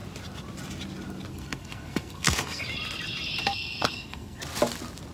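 Dry sticks snapping and knocking as firewood is handled, with two sharp cracks, one about two seconds in and one about four and a half seconds in. A high, steady call is held for over a second about two and a half seconds in.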